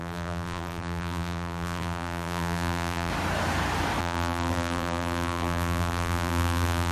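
Road traffic driving past, with a van's engine hum growing louder about a third of the way in as it passes close.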